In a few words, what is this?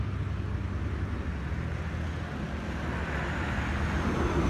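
vehicle engine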